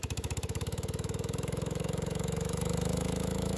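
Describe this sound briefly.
1970s Case 220 garden tractor's single-cylinder engine idling with slow, distinct firing beats.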